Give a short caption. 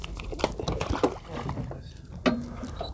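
A few short light splashes and knocks as a small gurnard is let go over the side of the boat and drops back into the sea, with water lapping at the hull.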